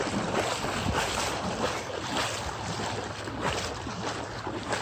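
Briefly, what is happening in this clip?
Legs wading through shin-deep floodwater, with continuous sloshing and irregular splashes at each step.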